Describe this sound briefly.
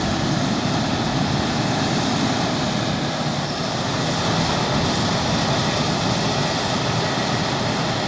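Combine harvester running steadily.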